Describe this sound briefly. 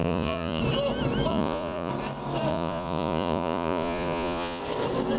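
Many NASCAR stock cars' V8 engines running together through pit stops, a continuous layered drone with pitches that slide as cars pass and pull away.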